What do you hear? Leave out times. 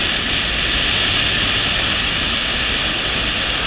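Wind rushing over the microphone of a camera mounted on a motorcycle riding at road speed.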